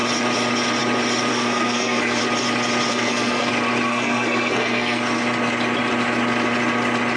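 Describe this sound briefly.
Metal lathe running under a cut: the steady hum and whine of the motor and belt-and-countershaft drive, with the tool turning a groove into the spinning workpiece.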